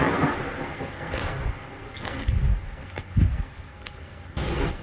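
Small throttle parts of plastic and metal being handled by hand: a brief rustle, then several light, separate clicks with a couple of soft knocks, all faint.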